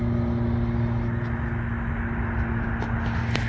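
A steady engine hum with a constant low pitch, over outdoor background noise, with a small click late on.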